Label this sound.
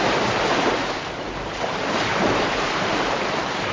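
sea waves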